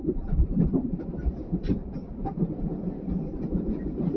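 Passenger train running on the track: a steady low rumble of wheels on rails with irregular clicks and knocks.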